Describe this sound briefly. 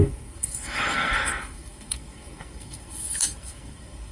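Kizer Dukes folding knife with a bearing pivot being handled and worked after reassembly.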